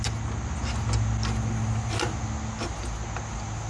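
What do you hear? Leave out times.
Irregular sharp metallic clicks and clinks of a hand-held socket on a bolt and steel grille-guard bracket as the bolt is turned in by hand.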